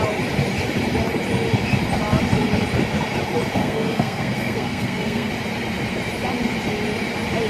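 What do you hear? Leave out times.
Drax biomass hopper wagons rolling past in a long freight train, their wheels running on the rails in a steady, unbroken rumble with a thin steady high ring over it.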